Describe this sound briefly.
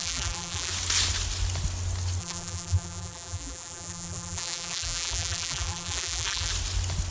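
Footsteps and rustling through tall meadow grass and nettles, coming in short irregular brushes, over a steady low hum.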